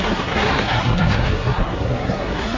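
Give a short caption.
Wind buffeting a GoPro's microphone while skiing downhill at speed, with the hiss of skis scraping over the packed piste that swells louder a couple of times.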